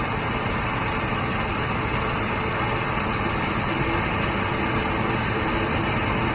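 Steady jet engine and cabin noise inside an Airbus A220-100, its Pratt & Whitney PW1500G geared turbofans running with a low rumble and a faint steady whine on top.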